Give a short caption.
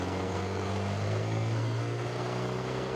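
Honda PGM-FI scooter engine revved with the rear wheel spinning free.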